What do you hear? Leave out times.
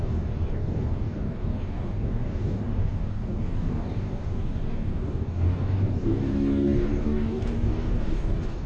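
Truck driving in traffic: a steady low engine and road rumble.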